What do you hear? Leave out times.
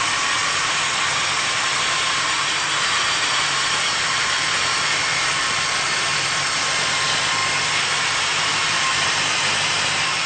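A cordless drill driving screws.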